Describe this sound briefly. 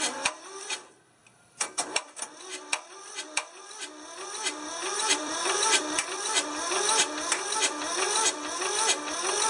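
Rhythmic metal-on-metal squeaking with clicks from hand work on a rusty, long-seized two-cylinder tractor diesel.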